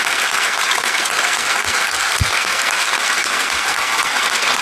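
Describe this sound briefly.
Large crowd applauding.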